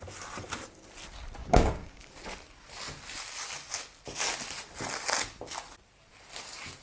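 A single thump about one and a half seconds in, then plastic cling film crinkling and rustling as it is peeled open around a block of chilled shortcrust dough.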